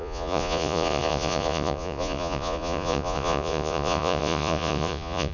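Hand socket ratchet clicking rapidly as it winds 10 mm bolts back in around the gear shifter. The clicking pauses briefly near the end.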